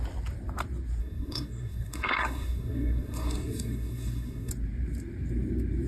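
Resin dice being popped out of a flexible silicone mold, with a few light clicks and one hard resin die clattering onto the tabletop about one and a half seconds in.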